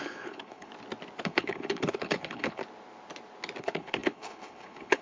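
Typing on a computer keyboard: a quick, irregular run of keystrokes lasting about four seconds, then a few more clicks near the end.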